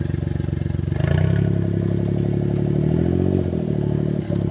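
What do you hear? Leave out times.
Suzuki Jimny JA11's engine idling steadily, with a few sharp clicks over it.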